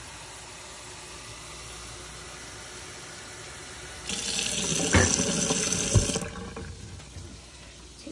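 Kitchen sink tap running water into a measuring cup as it is filled. The flow runs steadily, turns into a much louder rush about four seconds in, and stops about two seconds later.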